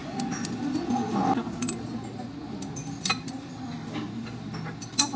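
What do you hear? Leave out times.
Glass laboratory glassware clinking a few times, a glass pipette and Erlenmeyer flask being handled.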